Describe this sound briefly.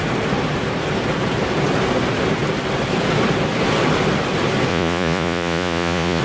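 Steady rain falling, an even hiss throughout.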